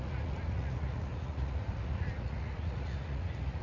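Steady low rumble of wind buffeting the microphone, with a few faint distant voices about halfway through.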